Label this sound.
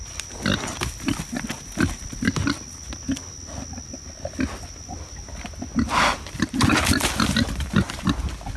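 pig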